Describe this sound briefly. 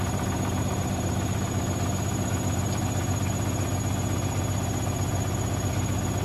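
Hotpoint Ultima WT741 washing machine running its final spin with a load of towels, the motor and drum giving a steady hum and vibration. The load is unbalanced and the drum's shock absorbers have come off.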